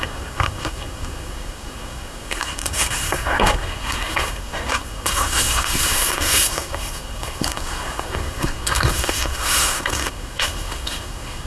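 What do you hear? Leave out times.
Close-up handling of a paper journal and craft supplies: pages and plastic rustling, with scattered light taps.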